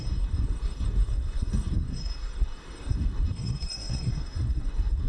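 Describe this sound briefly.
Wind buffeting an outdoor microphone: a loud, uneven low rumble.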